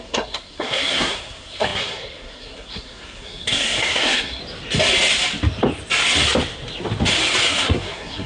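Rustling and footsteps as someone walks along carrying the camera, with a few light clicks in the first second.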